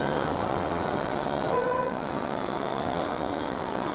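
Steady riding and traffic noise from a motorcycle moving through city traffic. A vehicle horn honks once, briefly, about two seconds in.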